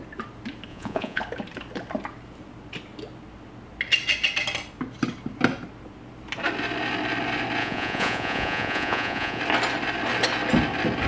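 Cuisinart ice cream maker running with a steady motor hum, under light clicks from glass jars being handled. About six and a half seconds in, a louder steady liquid sound starts as the chilled custard base pours into the turning freezer bowl.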